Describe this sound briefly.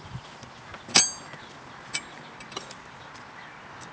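Tableware clinking at a meal.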